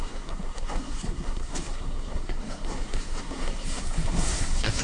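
Boat's outboard motor running steadily at low trolling speed, a constant low hum, with wind noise over it.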